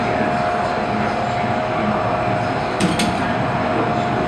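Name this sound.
display machine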